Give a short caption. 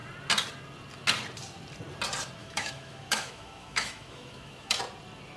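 Metal spatula scraping and clanking against a steel wok during a stir-fry of shrimp and vegetables, over a steady low sizzle.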